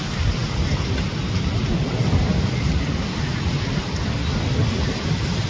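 Waves breaking in the surf, with wind rumbling on the microphone: a steady roar of noise, heaviest in the low end.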